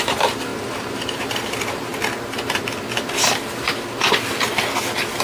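Scissors cutting paper in a few separate, short snips, with the paper rustling as it is handled.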